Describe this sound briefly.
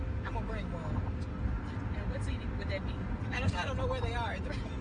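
Car cabin road and engine noise while driving, a steady low rumble throughout, with a woman's voice coming in briefly a few times.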